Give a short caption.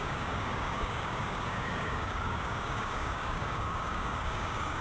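Water rushing down an open body water slide with a rider sliding through it, heard from a camera carried on the ride: a steady, heavy low rush.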